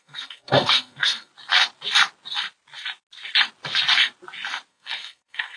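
Tarot cards swirled face down across a cloth-covered table by both hands: a run of short, irregular sliding and rustling swishes, with a heavier thump about half a second in.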